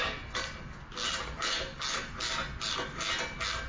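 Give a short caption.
Ratcheting wrench clicking on a header bolt as it is run down against the cylinder head.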